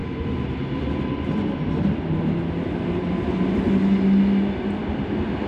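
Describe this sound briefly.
EN57AL electric multiple unit pulling away and accelerating: its traction motors whine in several tones that rise steadily in pitch, over a growing rumble of wheels on rail, getting louder as it comes closer.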